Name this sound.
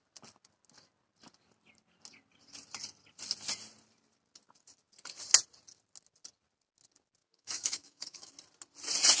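brushwood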